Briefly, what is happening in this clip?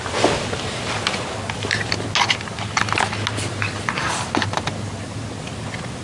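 Irregular soft clicks and crackles of a cat's head and fur rubbing hard through a child's hair, close to the microphone.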